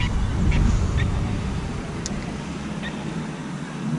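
Wind rumbling on the microphone, heaviest in the first second and a half, with a few short high chirps early on and a single sharp click a little over two seconds in.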